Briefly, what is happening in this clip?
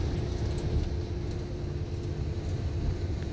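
Steady low rumble of road and engine noise inside a moving vehicle's cabin, with a faint steady hum above it.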